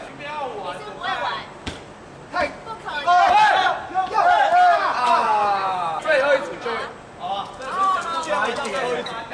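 A group of people chattering and exclaiming over one another, loudest in the middle, with a sharp knock about one and a half seconds in.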